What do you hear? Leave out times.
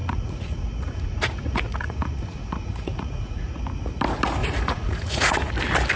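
One-wall handball rally: sharp slaps of a small rubber ball struck by gloved hands and rebounding off the concrete wall and court, mixed with sneaker footsteps and scuffs. The hits come in clusters with quieter gaps between.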